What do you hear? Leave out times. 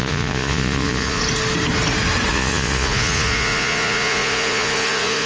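A handheld power tool running steadily with a constant hum as it chisels and scrapes fiberglass and foam off the inside of a boat hull.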